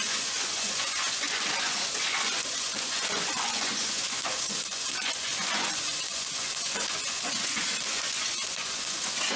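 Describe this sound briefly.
Diced onions sizzling and crackling in oil in a nonstick frying pan.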